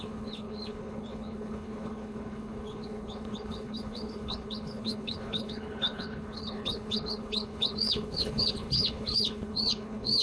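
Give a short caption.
Newly hatched chicken chicks peeping inside an incubator.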